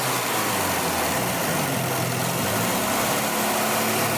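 Lada four-cylinder petrol engine running on fuel fed by a hand-worked diesel high-pressure injection pump; the revs dip about a second in, then rise and hold higher as more fuel is fed.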